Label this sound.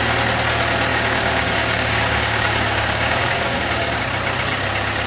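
tractor engine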